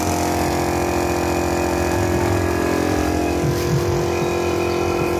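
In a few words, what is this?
air compressor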